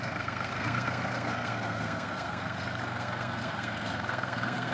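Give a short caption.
New Holland diesel tractor running steadily while driving a round baler at work, with the clatter of the baler's roller chains and sprockets over the engine hum.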